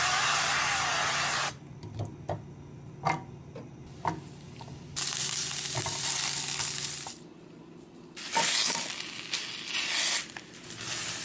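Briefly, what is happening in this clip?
Sliced vegetables sizzling as they pan-fry in a ceramic frying pan.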